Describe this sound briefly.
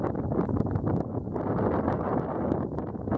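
Wind gusting across the camera's microphone: a loud, rough rumble that sets in suddenly and keeps buffeting.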